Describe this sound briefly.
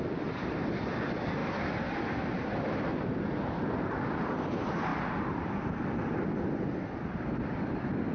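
Jet engines of an Airbus A320neo running steadily as the airliner rolls along the runway, with wind buffeting the microphone.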